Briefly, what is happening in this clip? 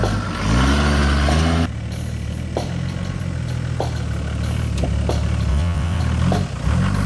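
Toyota LandCruiser 60-series four-wheel drives crawling over rough, rutted dirt at low revs, engines running steadily.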